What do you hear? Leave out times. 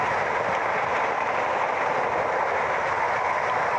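A Renfe class 253 (Bombardier Traxx) electric freight train passes close by at speed, its long rake of empty car-carrier wagons making a loud, steady rush of wheels on rail.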